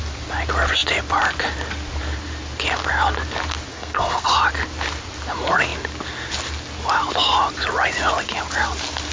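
Hushed whispering in short phrases, over a steady low hum.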